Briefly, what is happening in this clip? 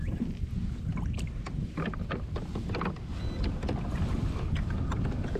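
Wind buffeting the microphone on open water.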